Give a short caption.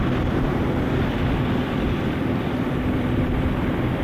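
Diesel tractor engines running steadily under load with a constant low hum as the tractors pull loaded forage trailers through deep mud.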